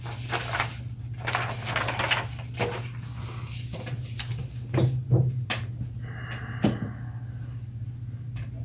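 Sheets of paper rustling and being handled, then several knocks and bumps, the loudest around the middle, as things are set down and a nylon-string guitar is picked up. A steady low hum runs underneath.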